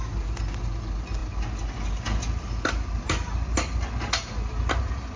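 Heavy diesel earthmoving machinery running with a steady low rumble, with sharp metallic clacks about twice a second from about two seconds in.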